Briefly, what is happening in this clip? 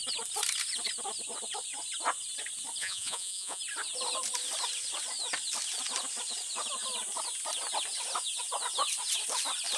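A flock of chickens clucking steadily as they feed on scattered grain, with a steady high hiss in the background.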